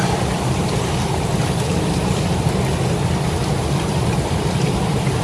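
Shallow river water flowing steadily over rocks.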